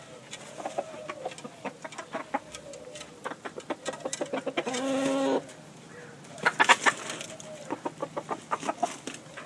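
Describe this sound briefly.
Game chickens clucking, with many sharp taps and scratches.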